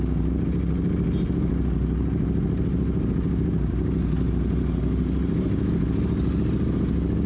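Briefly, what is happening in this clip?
Ducati Panigale V4's V4 engine idling with a rough, steady rumble.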